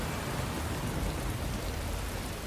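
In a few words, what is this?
ambient noise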